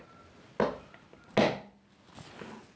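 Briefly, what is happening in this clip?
Plastic parts of a push-button thermos cap being handled and pressed together during reassembly: a few light clicks.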